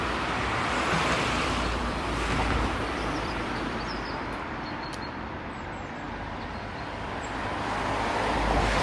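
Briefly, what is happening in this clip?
Outdoor background noise.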